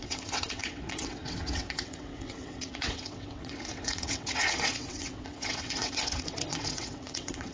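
Plastic packaging of a fresh mozzarella ball being crinkled and torn open by hand, in irregular rustles and rips that are loudest a little past halfway, over a faint steady hum.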